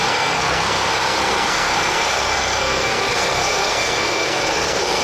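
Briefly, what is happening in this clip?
Air ambulance helicopter lifting off close by: loud turbine whine over heavy rotor noise.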